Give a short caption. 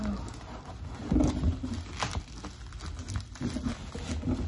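Bubble wrap and plastic packaging crinkling and crackling as it is handled and pulled off a glass.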